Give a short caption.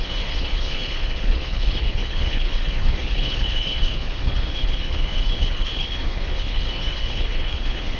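Steady hissing rush of a Starship prototype venting propellant vapour on its launch stand as propellant loading finishes in the final minutes of countdown, with a low rumble underneath.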